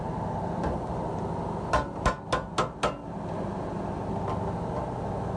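About five quick hammer blows on a bent sheet-metal tray, in one short burst around the middle, over a steady machine hum; the sound cuts off suddenly near the end.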